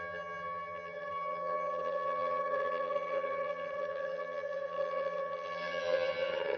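Air-raid siren sounding an alarm, which here is a practice alert. It holds one steady wailing tone, then winds down in pitch from about five and a half seconds in.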